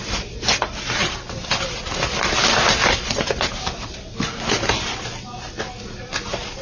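Stiff starched cotton fabric and wired ribbon rustling and crinkling quietly as they are folded and pressed by hand, with a few sharp crackles.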